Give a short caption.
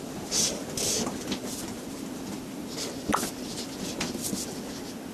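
Felt-tip marker drawn along a plastic ruler on paper in a few short scratchy strokes, with one sharp click.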